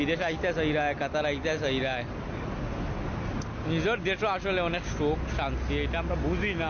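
A man speaking, with street traffic noise underneath; a low vehicle rumble grows stronger in the last two seconds or so.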